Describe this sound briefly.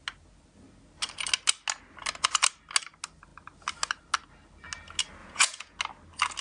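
Plastic and die-cast toy ambulances being handled, with many small clicks and taps.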